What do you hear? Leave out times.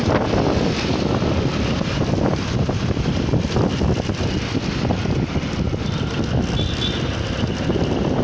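Wind rushing over the microphone and road noise from a vehicle moving along a city street in traffic, steady and loud throughout, with a faint whine that rises and falls.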